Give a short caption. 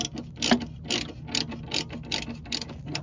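Hand ratchet wrench clicking in quick, uneven runs while working the nut of a rear sway bar link, over a steady low hum.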